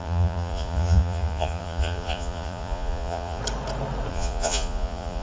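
Computer keyboard keys clicking as code is typed, about a dozen irregular keystrokes. A low rumbling thud comes about half a second in.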